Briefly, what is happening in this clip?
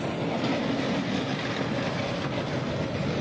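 Tank moving close by: its engine running and its tracks clattering in a steady, loud rumble.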